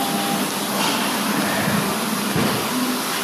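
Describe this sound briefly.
Steady mechanical hum of workshop background noise, with a few faint clicks and knocks.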